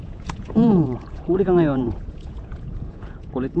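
A man's excited exclamations: three short, loud vocal calls with pitch sliding up and down, the last a 'wah', over a steady low rumble of wind and water.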